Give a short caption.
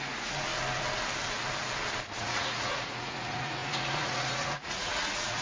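Handheld electric angle grinder running under load against marble, with a steady motor whine and gritty rasp as it cuts along the slab's edge and sands its top.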